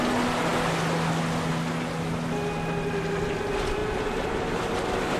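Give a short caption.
Large sportfish yacht running through rough inlet water.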